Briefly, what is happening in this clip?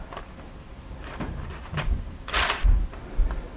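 Pencil working on paper over a drawing board: soft, irregular knocks and faint short scratches as small marks are made.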